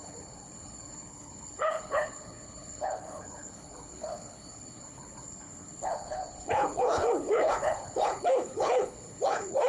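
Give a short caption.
A pack of street dogs barking loudly to drive off a lion.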